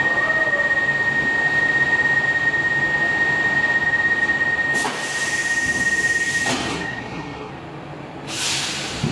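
Stockholm Metro C14 train standing at a platform: a steady high tone sounds over a loud air hiss and cuts off about six and a half seconds in. Louder bursts of compressed air hiss about four and a half seconds in and again near the end, followed by a short thud.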